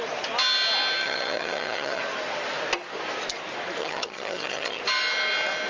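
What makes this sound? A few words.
bell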